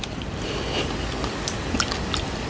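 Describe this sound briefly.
Close-up chewing of bone-in fried fish.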